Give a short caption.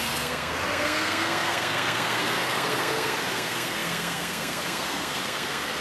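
Street traffic noise: a steady wash of road noise with a vehicle engine running.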